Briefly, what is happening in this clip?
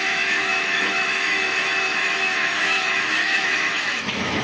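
Heavy rim-forming machine running with a steady mechanical whine and hum.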